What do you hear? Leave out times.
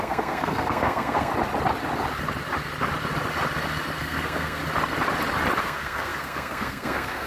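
Motorcycle engine running under way on a dirt road, its pitch shifting now and then with the throttle, under steady rushing wind noise on the microphone.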